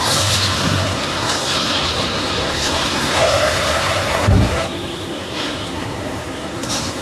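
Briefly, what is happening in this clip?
Fritter batter sizzling and bubbling as it deep-fries in hot oil in an iron kadai.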